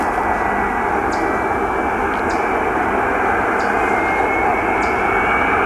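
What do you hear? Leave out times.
Jet engines of a taxiing Boeing 757-200 running at low power: a steady roar with a faint high whine that rises slowly.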